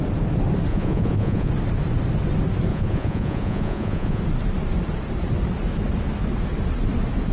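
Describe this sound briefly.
Heavy monsoon rain falling steadily on grass, mud and puddles, with thunder rumbling.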